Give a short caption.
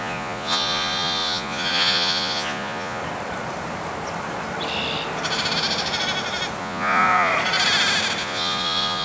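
Ewes and lambs bleating on and off, about nine short, quavering calls, some higher-pitched than others.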